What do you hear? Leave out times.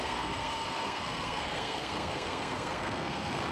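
Electric motors and propellers of a multirotor octocopter whining in flight, heard from on board: a steady rush of prop wash with several tones that slide up and down in pitch as the throttle changes.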